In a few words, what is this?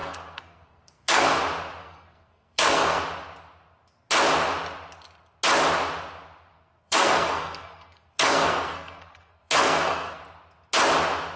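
pistol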